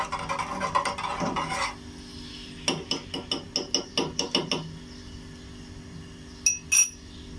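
A metal spoon stirring cloves in warm oil in a small stainless steel saucepan, scraping and clicking against the pan. Midway comes a quick run of about ten sharp clicks, and near the end two bright ringing clinks of the spoon on the metal.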